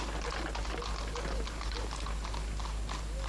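Horse hoofbeats on hard ground, fading away. The strikes are irregular and grow fainter and sparser toward the end.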